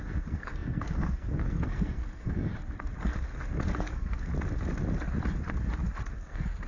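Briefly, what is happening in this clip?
Wind buffeting the mic on a mountain bike riding fast down dirt singletrack, with tyres rolling over dirt and the bike rattling and knocking irregularly over bumps.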